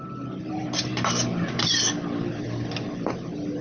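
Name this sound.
spoon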